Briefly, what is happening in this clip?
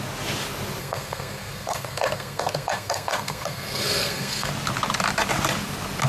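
Sharp plastic clicks and rattles from an S&T Tavor TAR-21 airsoft electric rifle being handled by a gloved hand, parts of its body being worked.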